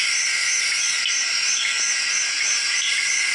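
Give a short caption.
Night-time forest insect chorus: crickets and other insects trill steadily and shrilly, one of them in an even, fast pulse. Short chirps are scattered over it throughout.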